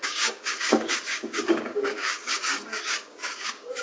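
Socks being scrubbed by hand during washing: fabric rubbed in quick rhythmic strokes, about three to four a second.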